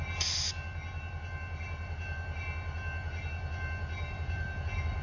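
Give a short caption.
EMD SD40-2 diesel locomotive rolling past at a crawl, its engine a steady low rumble.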